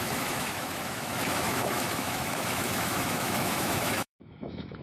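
Heavy rain with hail pelting the ground and tree leaves: a dense, steady hiss. It cuts off suddenly about four seconds in, and a fainter, duller noise follows.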